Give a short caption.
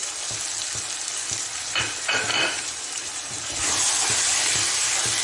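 Mutton in green masala sizzling in oil in a frying pan.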